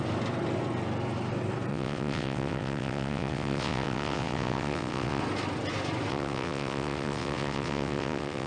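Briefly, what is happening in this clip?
Stone 655PM mortar mixer running, its 1.5 HP Baldor Reliance electric motor giving a loud, steady mechanical hum that starts suddenly and holds even.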